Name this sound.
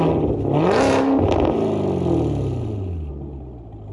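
car exhaust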